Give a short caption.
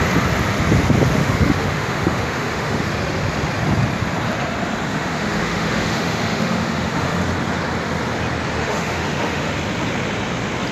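City street traffic.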